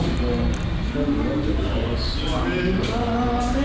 Inside the temple, Bird call, The old man is playing chess